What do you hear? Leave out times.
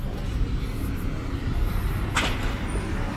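A car's engine running as it approaches slowly along a city street, over a steady low traffic rumble.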